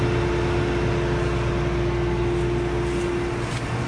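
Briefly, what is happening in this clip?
John Deere S660 combine running steadily at close range: an even engine hum with a steady whine from the machinery over it.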